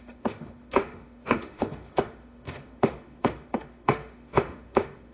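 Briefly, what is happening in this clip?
Large kitchen knife chopping a red bell pepper on a wooden butcher-block board.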